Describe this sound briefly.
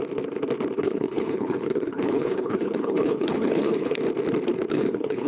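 Wind buffeting the microphone as a mountain bike descends fast over rock and dry dirt, with many short clicks, rattles and scrapes from the tyres and bike over the rough ground.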